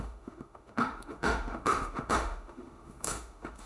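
Hands handling a cardboard box on a plywood tabletop: four light knocks and taps about half a second apart, then a brief cardboard scrape about three seconds in.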